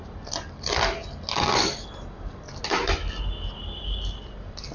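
Rustling and clicks of a photo softbox being handled and fitted: several short scuffs of its reflective fabric and frame, the loudest about one and a half seconds in, and a sharp click about three seconds in.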